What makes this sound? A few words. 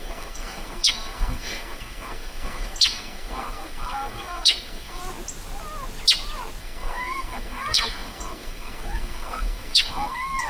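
puppy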